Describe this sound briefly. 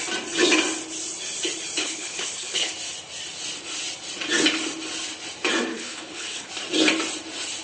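Stainless steel bowls and plates being scrubbed and rinsed by hand, with irregular scraping and clanking knocks of metal on metal and floor, many leaving a short ring.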